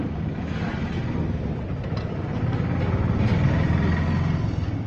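Street traffic rumbling, swelling to its loudest about three to four seconds in as a vehicle passes close by.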